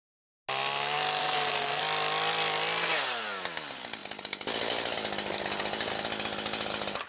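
Chainsaw running at full throttle, starting abruptly about half a second in. About two and a half seconds in its revs fall, and it settles to idle before cutting off near the end.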